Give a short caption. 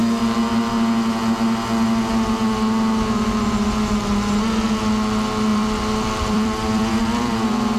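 Quadcopter drone's electric motors and propellers running with a steady buzzing hum, heard up close from the drone's own onboard camera.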